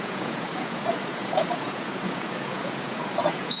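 Computer mouse clicks over faint room tone: a single click about one and a half seconds in and a quick pair of clicks near the end.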